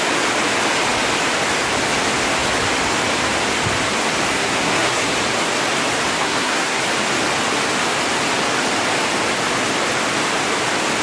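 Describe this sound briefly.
Heavy rain pouring down steadily, a dense, even hiss without let-up.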